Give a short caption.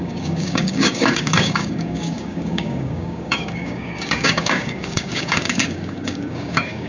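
Light clicks and clinks of the motor's old factory aluminium winding wire being pulled out of the stator slots by hand.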